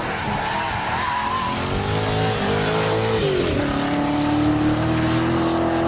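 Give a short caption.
Mazda MX-5 NB's swapped-in 6.0-litre LS2 V8 running hard, its revs climbing and dropping with throttle and gear changes.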